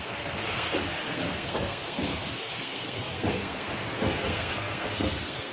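Wide, fast-moving floodwater flowing across fields: a steady wash of water noise, with wind buffeting the microphone in irregular gusts.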